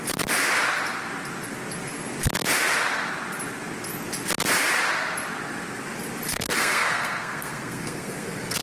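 9mm Uzi submachine gun fired on full auto in short bursts of about three rounds, five bursts roughly two seconds apart. Each burst rings out in the long echo of an indoor shooting range.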